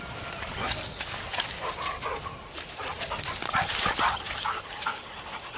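Two Belgian Malinois playing together, making short scattered dog vocal sounds, loudest about three and a half seconds in.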